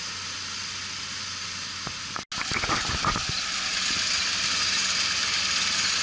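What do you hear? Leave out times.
Kubota ARN460 combine harvester running under load as it cuts and threshes flattened (lodged) rice: a steady, dense engine and machinery noise.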